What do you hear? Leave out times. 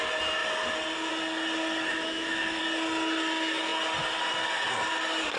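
12-volt car vacuum cleaner, powered from the cigarette-lighter socket, running with a steady motor whine.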